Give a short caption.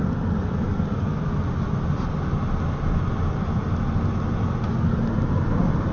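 Steady road and engine noise inside the cabin of a moving Ford Freestyle, heard from the back seat.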